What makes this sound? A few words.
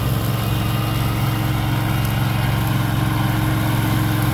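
slope mower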